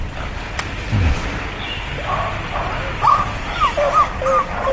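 A dog on a lead whining in a run of short high squeaks that bend up and down, starting about two seconds in and repeating, the eager whining of a dog straining to get going.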